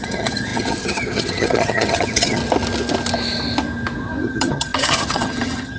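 Scattered light clicks and knocks from a small plastic toy truck being handled and pushed over dirt, with the sharpest knock about two and a half seconds in. Short bird chirps and a faint steady hum sit in the background.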